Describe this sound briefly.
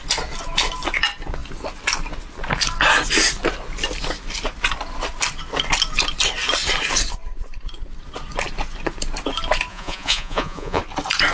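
Close-miked chewing of braised pork: wet mouth smacks, lip clicks and bites, repeated throughout.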